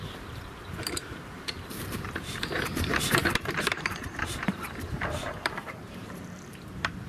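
Old petrol stationary engine being wound over by hand with its starting handle: irregular mechanical clicking and clattering, with the engine not firing.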